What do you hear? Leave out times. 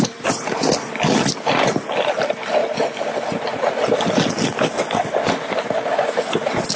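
Vacuum cleaner running over a shag rug covered in confetti, sequins, beads and paper scraps, with dense crackling and rattling as the debris is sucked up over a steady motor whine. The crackling thins out briefly a few times between passes.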